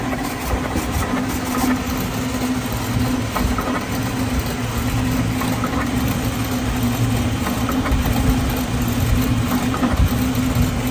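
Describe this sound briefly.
SAGA A3 Pro decal die-cutting plotter running: a steady motor hum with the whir and scattered clicks of the blade carriage moving over the sticker sheet.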